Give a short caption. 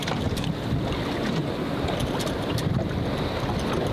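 Wind buffeting the microphone over open, choppy water, with waves lapping and a few short clicks.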